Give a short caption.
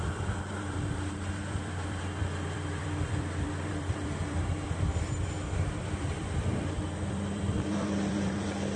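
F371 soft-forming automatic edge banding machine running.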